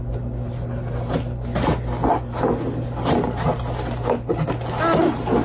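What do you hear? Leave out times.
Scissors cutting and prying at a cardboard shipping box: scattered snips, scrapes and knocks of handling.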